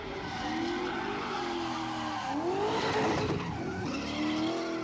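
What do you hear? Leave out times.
Drift car's engine revving up and down while its tyres skid.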